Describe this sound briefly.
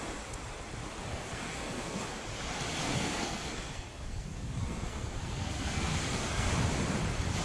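Small sea waves breaking and washing up on a sandy beach.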